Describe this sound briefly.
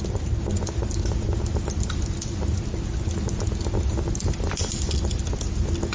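Wood fire burning in an open brick fireplace: a steady low rumble of flame with frequent, irregular crackles and pops from the burning logs.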